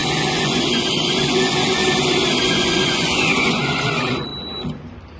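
Power drill driving a self-tapping screw into the canoe's aluminum hull. The motor whirs steadily for about four and a half seconds, its whine dropping slightly in pitch just before it stops.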